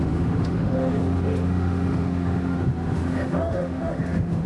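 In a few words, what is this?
outboard motor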